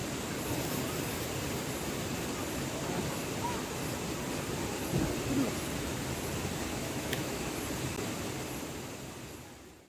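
Open-air campground background noise with faint distant voices. About five seconds in, a short low whoosh as a stacked teepee of split firewood catches in a sudden burst of flame. The sound fades away near the end.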